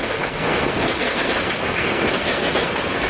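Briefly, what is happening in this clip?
Empty covered hopper cars of a grain train rolling past at close range: a steady, loud rumble and rattle of steel wheels on rail, with the clickety-clack of wheels crossing rail joints.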